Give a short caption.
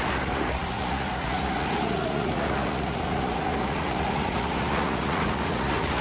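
Rental kart engine heard from onboard the kart while it laps, its pitch rising and falling again and again as it accelerates out of corners and eases off into them.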